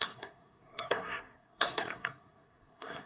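Metal spoon stirring a thick, milky chicken stew in a glass cooking pot, clinking and scraping against the pot's sides and bottom in a string of irregular knocks.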